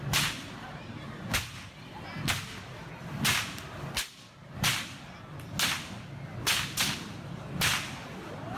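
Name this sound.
whip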